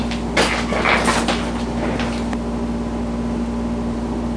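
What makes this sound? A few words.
camera handling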